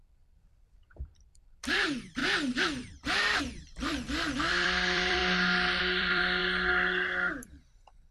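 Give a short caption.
Immersion stick blender mixing kaolin clay into raw soap batter of oils and lye water. It is pulsed in several short bursts, each spinning up and down.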